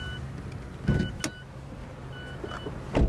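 Mazda 2 interior warning chime beeping in short double tones while the driver's door stands open, with a thunk and a sharp click about a second in as the bonnet release is pulled. Near the end the driver's door is shut with a loud thump.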